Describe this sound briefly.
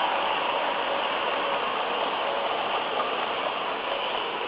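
Märklin model trains running on their metal track.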